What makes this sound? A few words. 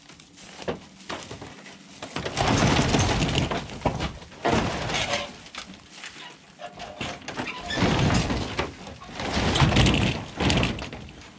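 tin roof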